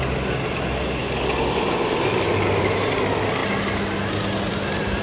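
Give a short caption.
Low, steady engine-like drone from a radio-controlled scale crawler, its pitch shifting a few times, over the dense noise of a busy hall.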